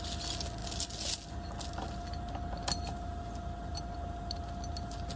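Yale forklift idling, a low rumble with a steady whine above it, while a steel chain clinks and rattles as it is handled and wrapped around the base of a wooden fence post.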